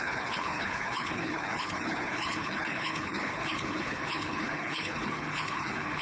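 Fully automatic welded wire mesh machine running: a steady mechanical clatter with a sharp click repeating about every two-thirds of a second.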